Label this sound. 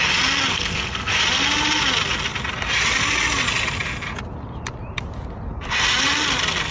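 RC car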